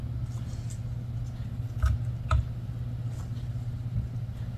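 Two light plastic knocks about half a second apart as small resin-crafting supplies are handled on a work mat, over a steady low hum.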